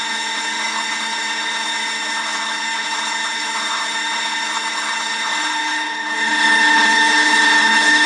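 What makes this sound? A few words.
hum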